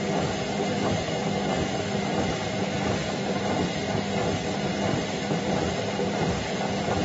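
Hotpoint Ariston front-loading washing machine in its wash cycle: the drum turning, with sudsy water and laundry sloshing inside over a steady motor hum.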